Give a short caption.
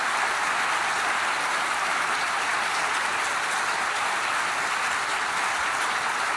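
Audience applauding steadily.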